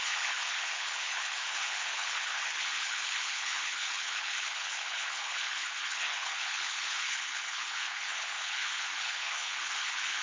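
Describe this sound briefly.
Several Airbus H225M twin-turbine helicopters running with rotors turning: a steady loud rush of turbine and rotor noise with a thin, steady high-pitched whine over it.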